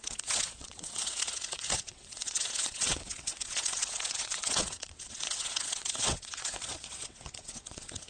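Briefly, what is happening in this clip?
White foam-bead slime squeezed, kneaded and pulled apart by hand, the beads crackling and crunching in repeated surges with sharp clicks.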